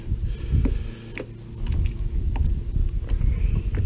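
Wind buffeting the microphone as a fluctuating low rumble, with a few light clicks and knocks.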